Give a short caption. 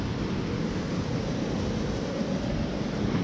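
Mountain stream water rushing steadily, with a deep rumble.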